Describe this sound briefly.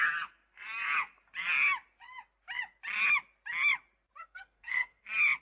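Chimpanzee screaming: a long series of high, shrill calls, each rising and falling in pitch.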